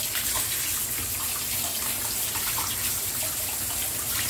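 Kitchen tap running steadily into a water-filled stainless steel wok as hands rub and rinse parboiled chicken wing pieces, with small splashes.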